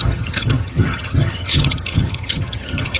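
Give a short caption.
Small dog chewing and crunching a piece of raw carrot.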